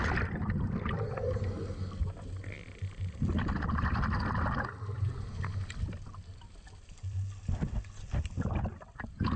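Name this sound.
underwater water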